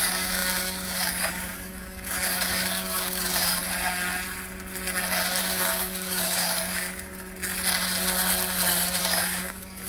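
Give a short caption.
A grass trimmer runs at a steady high speed, its motor holding one even tone.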